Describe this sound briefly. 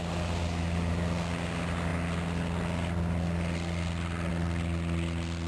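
Cessna 150's Continental O-200 four-cylinder engine and propeller droning steadily as the plane accelerates down the runway on a short takeoff roll.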